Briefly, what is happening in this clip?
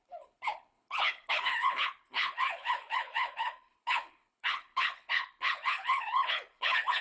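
Shiba Inus barking and yipping in play, in rapid clusters of short high-pitched barks.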